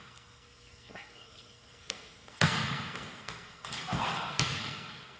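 Basketball bouncing on a gym floor: a few separate thuds, each echoing around the hall, the loudest about two and a half seconds in and a couple more around the dunk.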